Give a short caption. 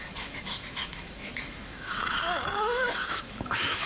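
Pug puppy breathing with soft, wheezy snuffles.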